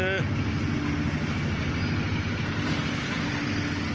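An engine running steadily at an even, unchanging speed: a low constant hum.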